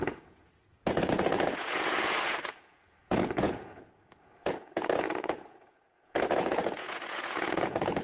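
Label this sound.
fireworks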